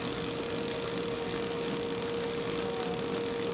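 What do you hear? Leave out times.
Flexographic printing press running steadily with a web moving through at about 50 feet per minute: an even mechanical noise with one steady held tone.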